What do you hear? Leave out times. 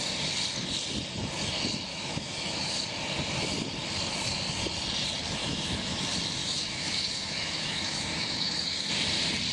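A self-propelled forage harvester, the Claas Jaguar 980, running at work, chopping standing corn and blowing silage through its spout into a trailer: a steady dense drone with a high hiss.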